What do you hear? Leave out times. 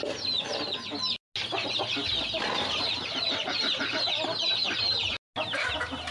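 Ducklings peeping constantly, many short high calls overlapping, with chickens clucking now and then. The sound drops out for a moment a few times.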